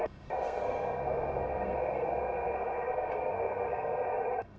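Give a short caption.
Water leak noise as picked up by an electroacoustic valve microphone on the pipe network and heard through the leak detector: a steady, narrow-band hiss.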